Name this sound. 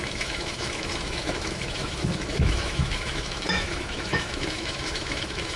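simmering sauce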